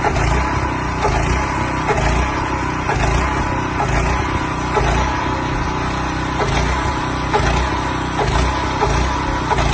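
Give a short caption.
Small gas engine of an airless paint sprayer running steadily under load, with a regular pulse from its pump.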